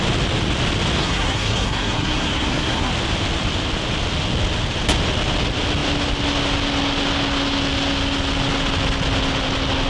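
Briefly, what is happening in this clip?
A small boat's outboard motor running under way, with wind buffeting the microphone and water rushing past the hull.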